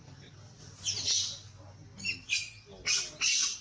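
Newborn long-tailed macaque crying in about four short, shrill squeals, starting about a second in.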